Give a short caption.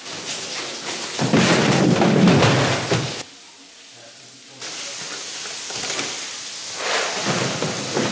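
White plastic crates being handled and stacked: bursts of clattering and knocking over splashing water.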